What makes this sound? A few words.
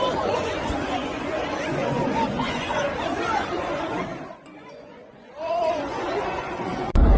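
crowd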